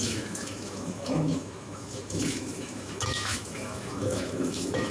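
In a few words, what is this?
salad tossing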